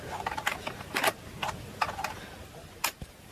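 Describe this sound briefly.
Irregular small clicks and short scrapes of a screwdriver working the screws on the underside of a Toshiba Portégé R700 laptop, with no steady rhythm.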